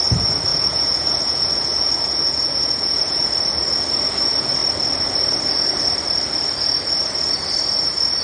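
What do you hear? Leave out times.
Insects trilling steadily in a high, even band.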